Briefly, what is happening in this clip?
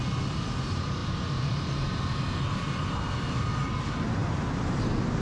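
Steady, loud sawmill machinery noise at the edger line: motors, roller conveyors and transfer chains running continuously, with no distinct strokes.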